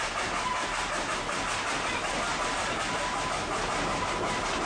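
Narrow-gauge passenger train rolling along, heard from an open-sided car: a fast, even clatter of wheels over the rail joints, with a thin steady squeal joining about half a second in as the cars round a curve.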